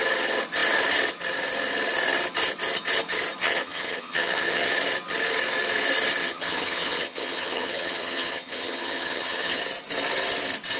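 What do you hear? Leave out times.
Hand-held turning tool cutting into a large log spinning on a wood lathe: a continuous hissing rasp of wood being shaved away, broken by many brief dips.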